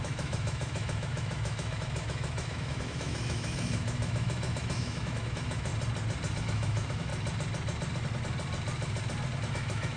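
Kawasaki Ninja R's two-stroke single-cylinder engine idling steadily through a Rozzo aftermarket exhaust.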